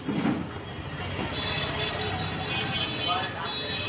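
Roadside traffic and voices over Mughlai parathas deep-frying in a wide iron kadai of oil, as a spatula turns them. A brief thump comes about half a second in.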